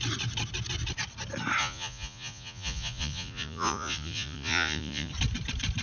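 A man panting and letting out a few strained, breathy exhales while working a wooden fire-drill stick by hand. Rough wood-on-wood rubbing picks up near the end as he starts drilling again.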